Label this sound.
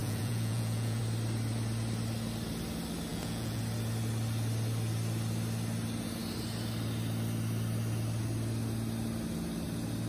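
airplane engine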